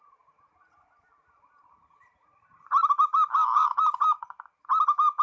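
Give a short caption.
Zebra dove (perkutut) cooing: repeated rolling coo phrases.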